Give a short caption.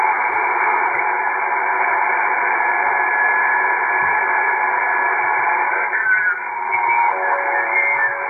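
Shortwave receiver audio from an RTL-SDR dongle being tuned across the 40-metre amateur band. A steady, thin, narrow-band static hiss.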